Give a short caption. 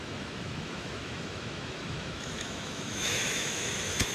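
Backpacking canister stove being lit.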